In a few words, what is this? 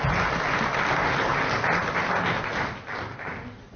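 applause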